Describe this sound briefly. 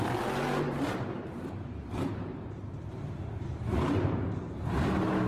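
Megalodon monster truck's supercharged methanol-burning V8 revving hard in repeated bursts.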